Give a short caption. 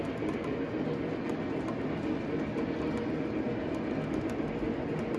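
Model train running along its track: a steady rumble with fast wheel clicking over the rail joints.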